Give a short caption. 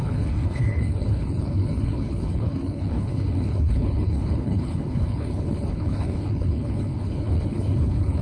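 CAF Urbos 100 tram running along street track, heard from inside near the driver's cab: a steady low rumble of the moving tram.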